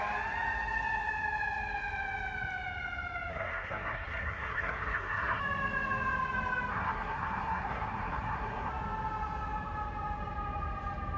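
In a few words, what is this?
fire truck siren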